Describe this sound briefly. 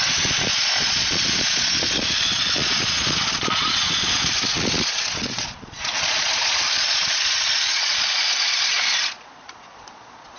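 Radio-controlled snow-plow truck running, its motor and gears whining steadily, with short pauses several times as the throttle is let off.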